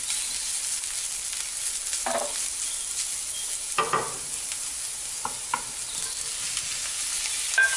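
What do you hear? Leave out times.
Brussels sprouts, onion and carrot sizzling in a nonstick frying pan, stirred with a wooden spatula that scrapes and knocks against the pan now and then.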